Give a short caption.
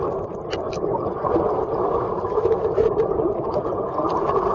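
Steady, muffled drone of a boat's engine and propeller heard underwater through a camera housing, with a few faint clicks scattered through it.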